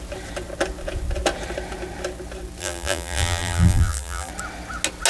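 Light clicks and taps of a replacement AC contactor, its screws and a screwdriver being handled inside a condenser unit's sheet-metal control box, with a dull thump about three and a half seconds in and a sharper clack near the end.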